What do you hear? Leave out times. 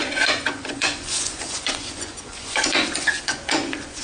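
Hand tool clinking and ticking against steel screws and the lathe's cross-slide as the screws are tightened: an irregular run of sharp metallic clicks in small clusters with short pauses.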